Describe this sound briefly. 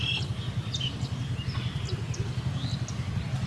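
Outdoor ambience.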